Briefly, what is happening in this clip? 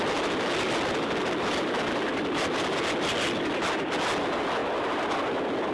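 Motor scooter running at cruising speed, about 80 km/h, with a steady loud engine drone mixed with wind rushing over the microphone.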